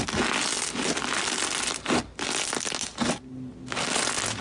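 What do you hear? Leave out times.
Hands squishing, squeezing and stretching fluffy cloud slime mixed with polymer clay slices, giving crackly, crinkly crunching in repeated bursts.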